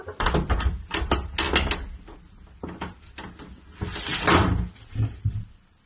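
A cat leaping at a door and hanging from its lever handle: a run of knocks and scrabbling against the door and handle. About four and a half seconds in comes the loudest sharp click, the latch releasing as the door swings open.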